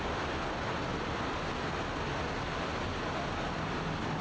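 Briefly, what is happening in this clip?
Steady, even roar of road traffic and idling emergency-vehicle engines, with no sudden sounds.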